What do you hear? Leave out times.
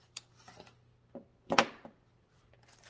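Irregular clicks, taps and light clatter of small hard objects being handled.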